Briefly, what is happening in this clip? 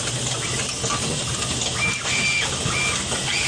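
Automated motor-part assembly machine running: a steady low hum with air hiss and small mechanical clicks, broken by clusters of short high chirps as the actuators move.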